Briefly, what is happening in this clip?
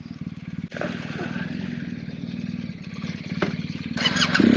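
BMW R 1250 GS motorcycle's boxer-twin engine idling.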